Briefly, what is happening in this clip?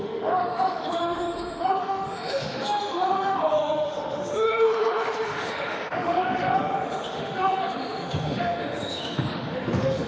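Basketball bouncing on a hardwood gym floor during live play, with voices throughout, echoing in the large gym.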